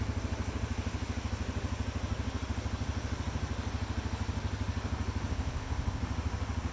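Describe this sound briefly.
ATV engine idling steadily with an even, fast low pulse, over the rush of a small mountain creek cascading over rocks.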